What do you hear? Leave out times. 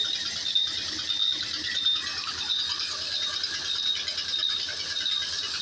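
Large belt-driven log bandsaw running and cutting through a log, with the rattle of its flat drive belt and pulleys. A high ringing tone pulses in an even, steady rhythm.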